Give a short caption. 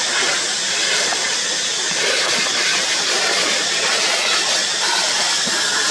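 Steady hiss of outdoor ambience with rustling and crackling of leaves and branches.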